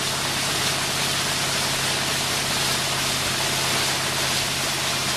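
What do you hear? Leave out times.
Steady rush of wind and water spray over the steady drone of the tow boat's motor as it pulls a water skier at speed.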